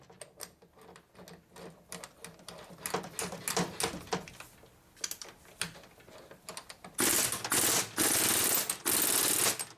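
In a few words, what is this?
ratchet wrench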